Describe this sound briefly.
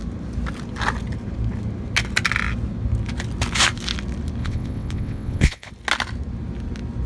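Plastic pocket calculator being stomped on against a concrete floor: a string of separate sharp cracks and crunches.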